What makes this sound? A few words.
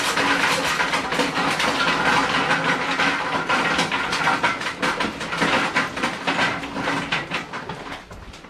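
charcoal briquettes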